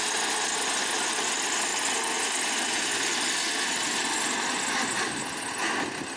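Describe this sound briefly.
1923 Dodge Touring's four-cylinder L-head engine idling steadily, heard close up under the open hood.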